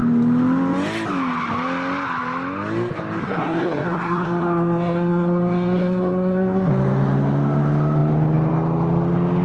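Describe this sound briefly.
Nissan Skyline GT-R R32's single-turbo RB26DETT straight-six revving up and down repeatedly as the car powerslides, with tyres squealing through the slides. A few sharp pops from the exhaust cut through.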